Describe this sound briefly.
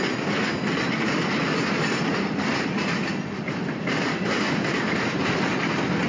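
Diesel freight train passing at close range, its multi-note air horn sounding for the grade crossing.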